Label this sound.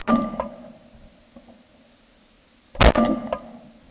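shotgun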